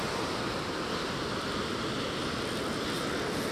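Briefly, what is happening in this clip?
Ocean surf breaking and washing up the sand, a steady loud rush that swells and eases, with wind buffeting the microphone.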